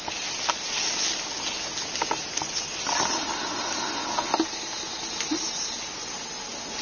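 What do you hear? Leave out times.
Rainforest ambience dominated by a steady high-pitched insect drone.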